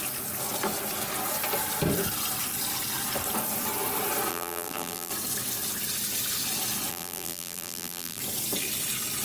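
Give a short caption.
Kitchen tap running steadily into a stainless steel sink while carburetor parts are rinsed under it. A few sharp knocks come from the metal parts and the parts basket as they are handled in the sink.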